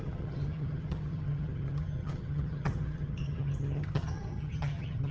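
A basketball bouncing on an outdoor hard court, several sharp thuds at uneven spacing, over a steady low hum.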